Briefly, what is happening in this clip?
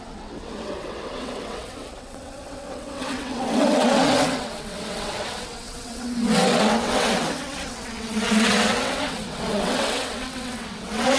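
Traxxas Aton quadcopter's motors and propellers buzzing, the pitch sliding up and down with the throttle. It swells loud and falls back many times as the drone speeds up and manoeuvres.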